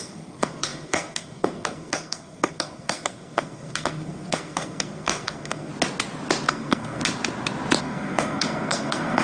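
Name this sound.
clicks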